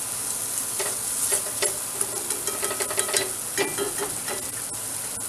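A whisk stirring a thick butter-and-flour roux in an enamelled cast-iron pot, with light clicks and scrapes of the whisk against the pot, over a faint sizzle of the roux cooking. The whisking thins out after about four seconds.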